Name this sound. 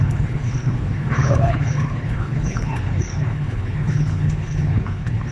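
budgerigar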